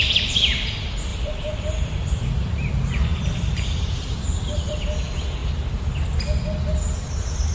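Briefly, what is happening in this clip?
Woodland birdsong.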